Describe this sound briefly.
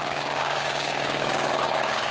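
Douglas A-1 Skyraider's 18-cylinder twin-row radial engine running at full power with a heavy propeller roar as the plane makes its take-off run.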